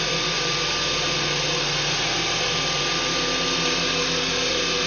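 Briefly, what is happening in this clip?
Pen-turning lathe running steadily, a constant motor hum with hiss, while the spinning pen blank is sanded with abrasive paper.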